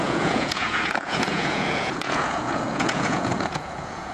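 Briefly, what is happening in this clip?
Skateboard wheels rolling over a paved driveway: a steady rolling rumble with a few sharp clicks.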